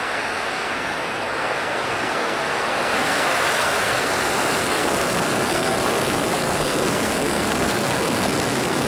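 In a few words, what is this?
rocket engine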